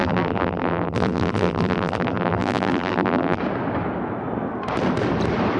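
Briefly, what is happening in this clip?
Large fireworks display: aerial shells bursting one after another in many overlapping booms and bangs, merging into a continuous loud rumble.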